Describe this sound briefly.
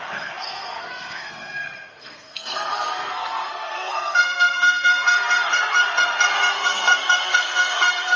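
Basketball game sound in an indoor arena: the ball bouncing on the court amid voices and hall noise.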